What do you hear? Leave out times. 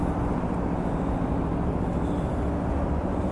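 Harley-Davidson V-twin motorcycle idling steadily close by.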